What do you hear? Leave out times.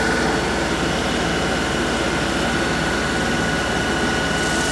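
LS compact tractor's diesel engine running steadily while carrying a full loader bucket of gravel, with a steady high whine over the engine.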